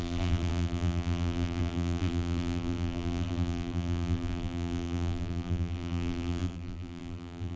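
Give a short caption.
Heavy diesel engines running steadily.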